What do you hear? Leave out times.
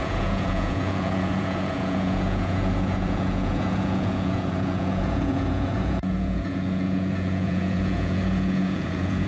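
Kubota DC-70 Plus rice combine harvester running as it cuts rice.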